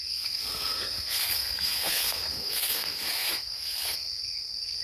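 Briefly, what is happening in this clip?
Insects keeping up a steady, high-pitched trill.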